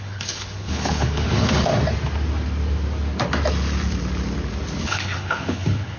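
A smart electric rice cooker's lid is unlatched and lifted open, with several sharp plastic clicks and knocks over a low hum. Near the end a wooden cutting board is set down on the table with a couple of light knocks.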